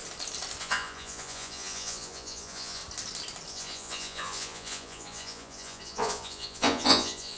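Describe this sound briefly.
Cooking oil in a hot kadai crackling and ticking faintly as it heats, just after being poured in.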